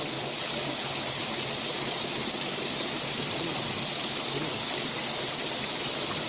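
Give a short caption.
Water pouring over a small river weir and splashing into the pool below, a steady even rush with no change.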